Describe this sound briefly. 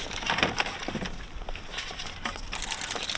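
Handling noise from decoy gear with metal snap clips being pulled out of a canvas bag: rustling of fabric and line with irregular clicks and knocks.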